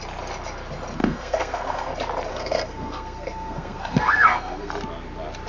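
Background voices of people at a zoo exhibit, with a short high call that rises and falls about four seconds in, a few faint knocks and a faint steady tone in the second half.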